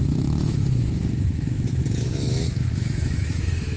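Off-road dirt bike engine running at low revs, with a short rise in pitch about two and a half seconds in.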